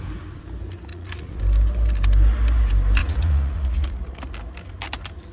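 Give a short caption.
Hands working on a car's dismantled dashboard: sharp plastic clicks and rattles of trim, screen and connectors being handled.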